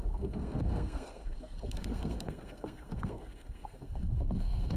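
Wind buffeting the microphone on a boat at sea, a gusty low rumble that rises and falls, with a few sharp clicks about two seconds in.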